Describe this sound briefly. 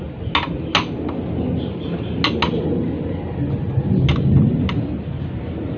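Hand tools and metal engine parts clinking as a Bajaj CT100 motorcycle engine is put back together and its cylinder head nuts are tightened: about seven short, sharp metallic clinks, spaced irregularly, over a low background.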